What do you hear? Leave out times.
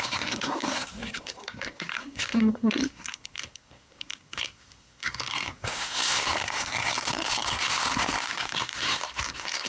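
Rustling and crinkling from handling a fabric first-aid bag and the packaged items inside it, in several long stretches with short pauses between them.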